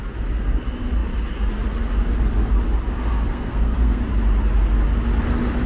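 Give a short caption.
City street traffic: a steady low rumble of road vehicles with a faint steady engine hum underneath.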